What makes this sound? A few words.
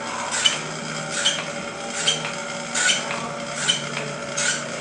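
exercise equipment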